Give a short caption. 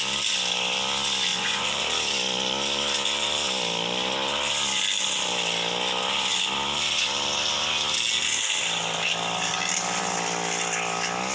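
Backpack brush cutter's petrol engine running at high revs.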